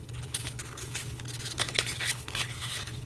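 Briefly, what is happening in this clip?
Teal cardstock being handled and folded by hand: soft rubbing, scraping and small clicks of stiff paper.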